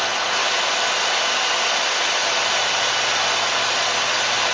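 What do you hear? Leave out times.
Bandsaw cutting a laminated Spectra-Ply blank.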